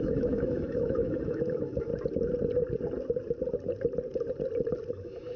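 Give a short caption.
Scuba diver breathing through a regulator underwater.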